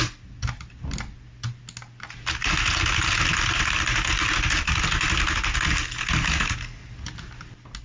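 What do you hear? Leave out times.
Typing on a computer keyboard.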